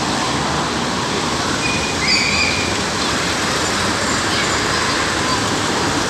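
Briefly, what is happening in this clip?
Outdoor city-square ambience: a steady hum of distant traffic and people.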